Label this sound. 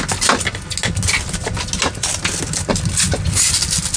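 masking paper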